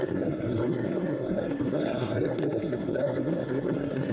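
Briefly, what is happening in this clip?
Mountain bike climbing slowly on a gravel track: a steady, dull rumble of tyres on gravel and drivetrain.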